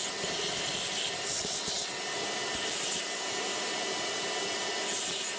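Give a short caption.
Shop vacuum running steadily as its hose nozzle sucks rust and gunk out of the cylinder bores of a seized, water-filled Kawasaki 1500 four-stroke jet ski engine, with a few short clicks along the way.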